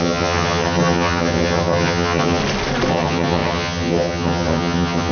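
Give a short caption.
Red curry paste sizzling steadily in hot oil with a little coconut cream in a nonstick wok, stirred with a wooden spatula that scrapes and knocks lightly against the pan a few times. This is the stage of frying the paste in coconut cream until the fat separates.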